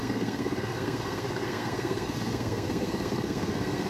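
Helicopter hovering, its rotor and engine making a steady, rapid thrum.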